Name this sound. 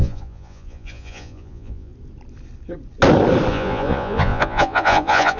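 rifle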